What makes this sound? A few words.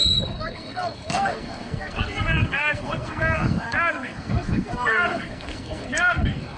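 whistle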